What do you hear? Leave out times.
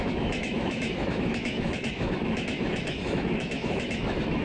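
Indian Railways passenger train of LHB coaches passing close at speed, its wheels clicking in a quick, regular clickety-clack over the rail joints.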